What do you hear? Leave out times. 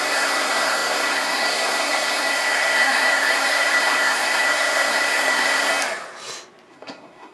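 Handheld electric blow dryer running steadily with a hum and a high whine, drying freshly painted watercolour-marker artwork on paper.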